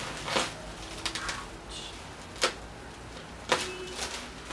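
Plastic bubble wrap around a package rustling and crinkling as it is handled and cut with a box cutter, with a few sharp clicks and snaps.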